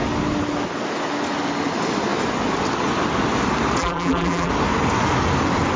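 Road traffic: cars driving over the level crossing just after the barriers have lifted, a steady mix of engine and tyre noise. A steady hum stops about one and a half seconds in, light clicks come through in the second half, and the sound cuts off suddenly near the end.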